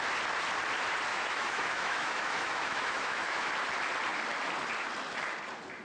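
A large audience applauding steadily in a hall, the clapping dying away near the end.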